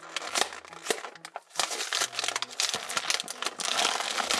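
Clear plastic toy packaging crinkling and crackling in the hands as it is opened: a dense, continuous run of small crackles.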